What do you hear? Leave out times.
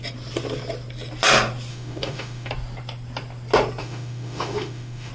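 Hard plastic parts of a Pfaff Creative 1469 sewing machine being handled.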